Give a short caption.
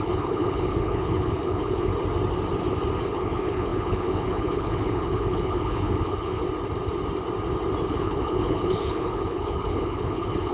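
Alsthom diesel-electric locomotive's diesel engine running steadily with a low hum.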